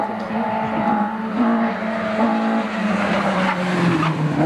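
Rally car engine held at high revs as the car climbs toward the listener, the note breaking briefly a few times. A rush of engine and tyre noise comes as it passes close, about three to four seconds in, and the pitch dips and then climbs again near the end.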